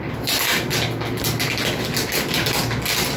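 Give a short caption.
Cardboard box and plastic wrapping being handled: a scatter of short rustles and knocks, about seven in all.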